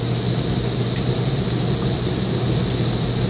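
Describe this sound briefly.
A thin steel tool clicking and ticking against the pins and core of a Mul-T-Lock Interactive lock cylinder: a few scattered, light metallic clicks.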